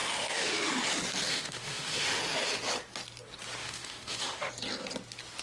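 Thin clear plastic film being peeled off a laptop's palm rest, crinkling and tearing, loudest in the first three seconds and then fainter. A low steady hum runs underneath.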